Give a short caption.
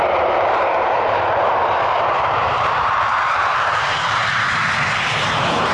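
Loud, continuous jet noise from RAF Eurofighter Typhoon FGR4 jets coming in to land.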